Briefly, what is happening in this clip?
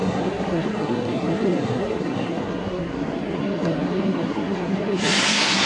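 Renfe Cercanías electric commuter train running in the station, with a steady rumble and low hum.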